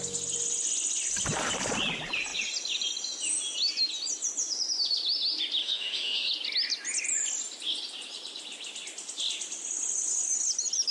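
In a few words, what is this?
cow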